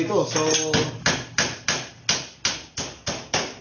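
Hammer nailing into a wooden frame: about nine quick blows, roughly three a second, starting about a second in.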